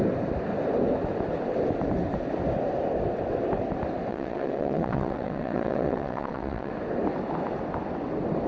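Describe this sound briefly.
Whitewater rapids rushing steadily around a kayak on a grade 3–4 river, a dense, deep-sounding rush of churning water.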